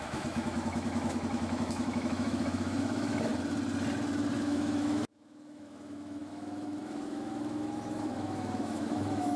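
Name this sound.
ATV engine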